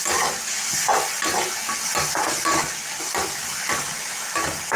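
Chopped onions and green chillies sizzling gently in mustard oil in a kadhai over a low flame, softening. A spatula scrapes and taps against the pan every half second to a second as they are stirred.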